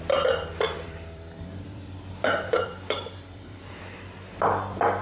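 Glass lemon reamer clinking against the glass measuring jug it sits on while lemon is pressed on it and it is lifted off: sharp glass clinks in three small groups, about seven in all.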